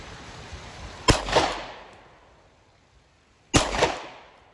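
Two pistol shots from a Sig Sauer P320 compact, about two and a half seconds apart, the first about a second in. Each crack is followed a moment later by an echo.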